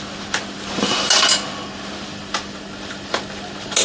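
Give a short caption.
Scattered metallic clicks, taps and knocks of hands, tools and small brass fixings being worked on a model steam locomotive's boiler cladding bands.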